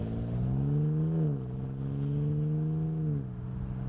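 Ford Bronco Raptor's 3.0L twin-turbo V6 under throttle through an AWE SwitchPath 3-inch catback exhaust with an X-pipe and no resonators. The engine note climbs for about a second and a half, drops sharply, holds steady, then falls back toward idle near the end.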